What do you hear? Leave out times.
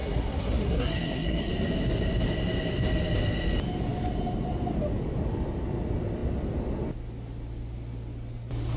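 Rumble of a moving train.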